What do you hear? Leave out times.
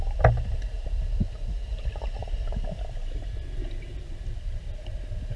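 Muffled underwater rumble of water moving around a submerged camera.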